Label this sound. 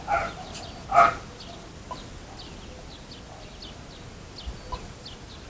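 dog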